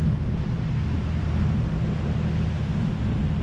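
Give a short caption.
Tour boat's engines running steadily at cruising speed, a low drone under the rush of the churning wake, with wind buffeting the microphone.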